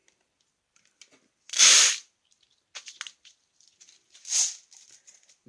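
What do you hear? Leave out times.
Pin art toy being tilted and pushed.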